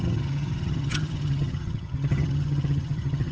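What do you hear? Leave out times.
Motorcycle engine running steadily as it is ridden.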